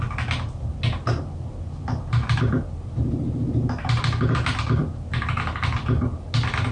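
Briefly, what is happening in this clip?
Typing on a custom mechanical keyboard with Akko CS Matcha switches on a DZ60RGB board: quick runs of key clicks in bursts with short pauses. A steady low hum sits underneath.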